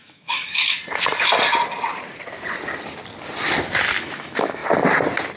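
Rustling and crinkling of packaging, paper and the fabric case as the contents are rummaged through and pulled out, with a few small clicks and knocks.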